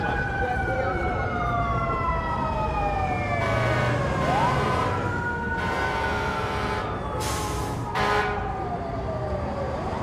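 Emergency vehicle siren wailing in slow rising and falling sweeps, about one rise and fall every five seconds, over steady city traffic. Two brief loud bursts come near the end.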